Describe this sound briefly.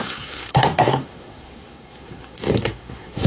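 Slime being worked by hand: first a soft, steady crackle as fingers press into foamy slime in a tub.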